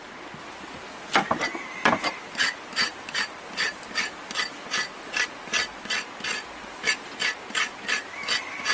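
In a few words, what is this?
knife scraping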